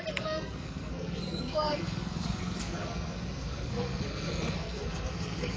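Scattered voices of players and onlookers talking and calling across an open-air court, over a steady low rumble.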